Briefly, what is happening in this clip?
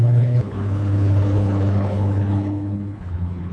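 Car engines accelerating on the street, each rising in pitch through a long pull.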